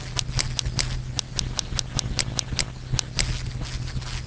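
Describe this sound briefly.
Computer mouse buttons clicking, in single clicks, double clicks and quick runs at irregular intervals with short pauses between. A faint, steady low hum runs underneath.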